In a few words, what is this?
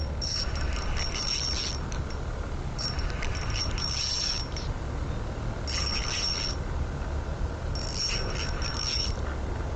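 bird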